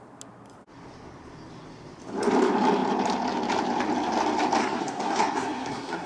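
Hard plastic wheels of a ride-on toy car rolling over a hard floor: a loud, steady rumble that starts about two seconds in, with scattered clicks and knocks from the toy's body.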